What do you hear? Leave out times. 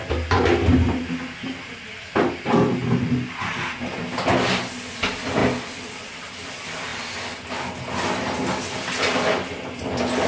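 Water sloshing and splashing in a bathtub as a batch of Lego pieces is washed, with scattered clicks and clatter of the plastic parts.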